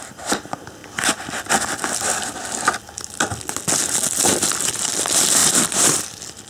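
Clear plastic wrapping crinkling as it is handled and pulled off a folding knife, loudest about three and a half to five and a half seconds in, after a few clicks and scrapes from the cardboard knife box being opened.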